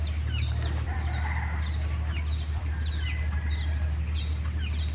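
A bird calling over and over: a faint, steady string of quick, high, falling chirps, two or three a second.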